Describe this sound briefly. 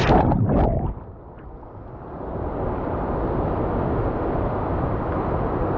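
Sea surf washing, with wind buffeting the microphone.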